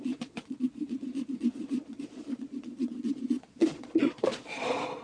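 Pumpkin carving saw strokes through pumpkin flesh: a fast, rhythmic rasping with small clicks. About four seconds in come three sharp, loud knocks.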